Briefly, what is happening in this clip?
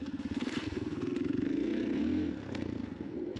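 KTM 500 EXC four-stroke single-cylinder dirt bike engine running under way, its revs rising and falling continually with the throttle. A few sharp knocks and clatter from the bike over rough ground.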